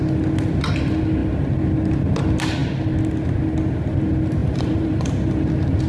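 Plastic PDLC smart-film sheet crackling and ticking as it is handled and laid onto a glass pane. There are a few sharp clicks, the loudest about half a second in and just under two and a half seconds in, over a steady low hum.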